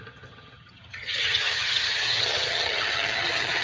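Water from an outdoor tap running into a metal bowl of cut banana flower florets, rinsing them. The tap comes on suddenly about a second in and then pours steadily.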